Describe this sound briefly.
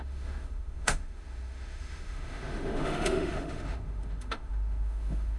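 Plastic clothes hangers and a metal hook being handled: several sharp clicks and knocks.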